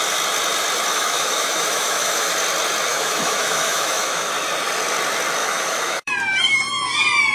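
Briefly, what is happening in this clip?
A hair dryer blowing steadily, with a constant whine over its rushing air.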